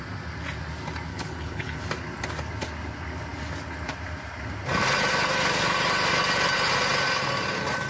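Cement block-making machine running with a steady low hum while concrete mix is scraped into its mould with a shovel. About four and a half seconds in, a louder, higher rattling vibration starts and stops about three seconds later: the machine's vibrator compacting the mix in the mould.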